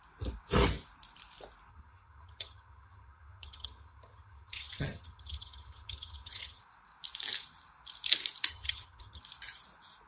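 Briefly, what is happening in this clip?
A bar of soap scraped against a small handheld metal grater, shaving off flakes. It comes in two runs of quick scraping strokes.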